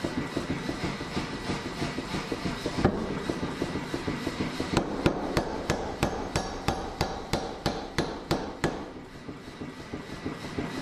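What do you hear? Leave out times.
Power hammer striking a glowing steel bar held in tongs, forging stock for a stake anvil.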